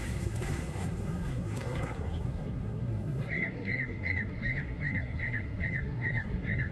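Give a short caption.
Birds calling over a steady low rumble.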